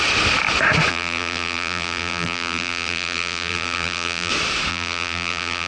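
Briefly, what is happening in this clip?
Sea surf washing against a rocky shore, a steady rush with a few short knocks. Wind buffets the microphone with a low rumble for the first moment.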